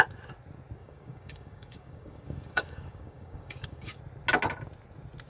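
Cutlery clinking against plates, with three sharper clinks (near the start, near the middle and a quick cluster about two-thirds through) and lighter ticks between them, over a low steady rumble.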